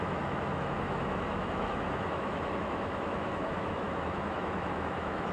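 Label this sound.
diesel locomotive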